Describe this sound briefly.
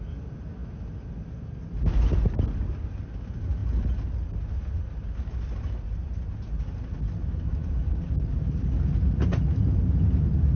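Airbus A380 touching down, heard from inside the cabin.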